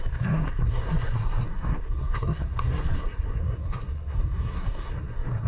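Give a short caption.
Steady low rumble of a small fishing boat at sea, with a few sharp clicks scattered through it.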